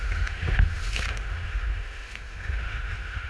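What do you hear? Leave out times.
Wind buffeting the camera's microphone on a sea kayak in choppy surf, a steady low rumble, with waves sloshing and splashing against the hull.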